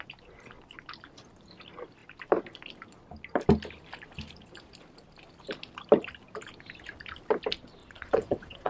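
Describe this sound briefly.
Water splashing and dripping as French Muscovy ducks paddle and dip their bills and heads into a shallow plastic kiddie pool, foraging for feeder fish: irregular small plops and drips, with a few louder splashes.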